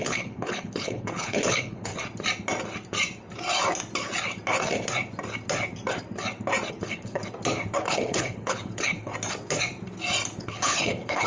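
Metal spatula scraping and stirring dry gram flour (besan) around a steel kadhai in a rapid, uneven run of strokes, several a second, as the flour is dry-roasted on a medium flame.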